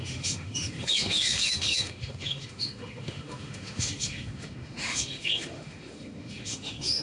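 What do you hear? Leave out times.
An albino parakeet calling in a few short, scratchy bursts.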